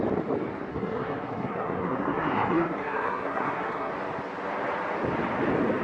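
Jet engine noise from a formation of F-16 fighter jets flying overhead, a loud, steady rumble.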